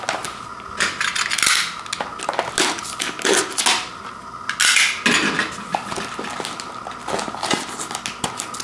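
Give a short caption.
Plastic film wrapper of an instant-noodle tray being torn open and peeled off by hand: irregular crinkling and crackling, with louder bursts at intervals.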